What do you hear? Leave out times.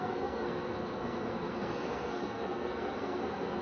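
Scania R620's 16-litre V8 diesel idling steadily after startup, heard from inside the cab.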